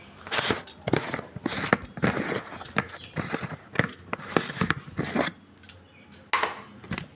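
Irregular clicks, crackles and rustling from a plastic biscuit container being opened and handled.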